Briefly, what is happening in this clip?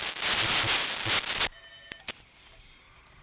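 Brushless quadcopter motors (iForce 2207) beeping their ESC power-up tones while disarmed.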